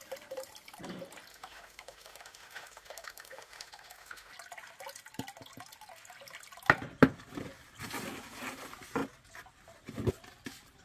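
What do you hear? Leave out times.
Water sloshing and dripping, with scattered clicks and sharp knocks.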